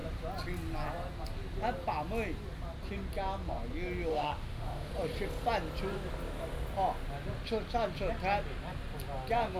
竹東客家戲曲公園, 新竹縣竹東鎮 - Talking voice of the elderly
Talking voice of the elderly, Hakka language, Aboriginal language